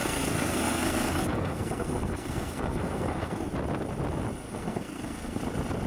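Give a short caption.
Airbus Helicopters H135 (Eurocopter EC135) twin-turbine helicopter lifting off and climbing away.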